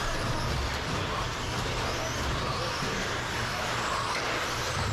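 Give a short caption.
Radio-controlled stadium trucks racing on a carpet track: the steady noise of their motors and tyres, with scattered sharp knocks from the trucks hitting the track or its borders.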